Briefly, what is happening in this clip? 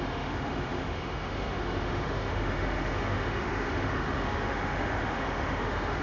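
Ship's engine-room machinery running: a loud, steady drone with a low hum underneath.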